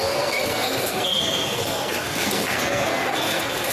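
Indoor volleyball rally in a large echoing gym: a short high squeak a little over a second in, a few knocks from ball contact around the middle, and distant players' voices.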